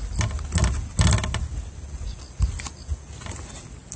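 Metal pliers clicking and rattling against the hook and lure while the hook is worked out of a bass's mouth: a quick run of sharp clicks in the first second and a half, then a few fainter ones about three seconds in.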